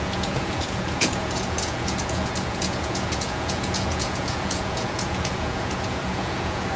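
Quick, irregular light clicks and taps of small parts being handled on a carbon-fibre quadcopter frame, mostly in the middle of the stretch, over a steady low hum.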